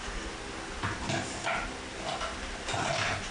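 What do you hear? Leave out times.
Electric kitchen mixer grinder: a few clicks and knocks as the jar is set in place.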